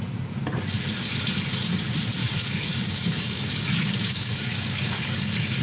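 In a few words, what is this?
faucet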